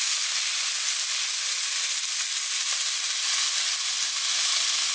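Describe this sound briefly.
New York strip steaks sizzling as they are laid one by one into a hot, lightly oiled cast iron skillet over medium-high heat.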